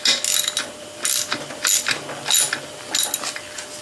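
Socket ratchet clicking in short runs as head bolts are turned down into a small engine's cylinder head, a sharp click every half second or so.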